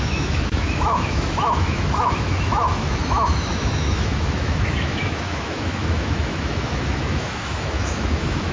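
Forest birds: one bird gives five calls in an even series, a little under two a second, about half a second in. Thin high whistled notes from another bird sound over a steady low background rumble.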